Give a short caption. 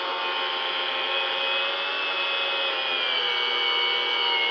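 Angle grinder with a buffing pad running steadily against an aluminium wheel rim, a continuous motor whine that dips slightly in pitch a couple of times.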